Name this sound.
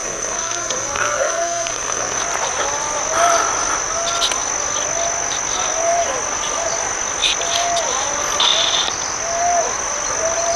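insects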